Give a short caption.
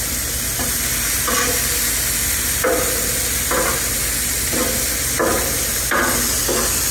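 Ground beef browning in a frying pan.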